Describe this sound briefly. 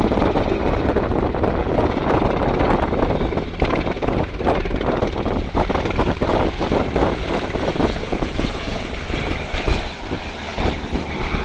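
Sikorsky UH-60 Black Hawk helicopter in display flight overhead.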